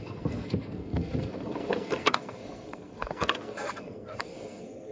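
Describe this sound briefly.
Irregular small knocks, clicks and rattles of fishing gear against a plastic kayak hull, over a steady background hiss.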